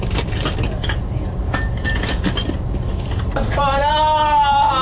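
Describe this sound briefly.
Glass beer bottles clinking against each other and the ice in a cooler, in a few short clinks over a steady low rumble.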